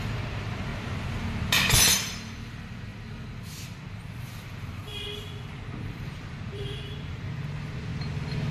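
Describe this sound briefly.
Bolts on a tractor's front ballast weight being loosened with a ratchet wrench.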